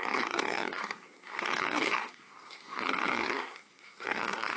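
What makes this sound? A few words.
soap crushing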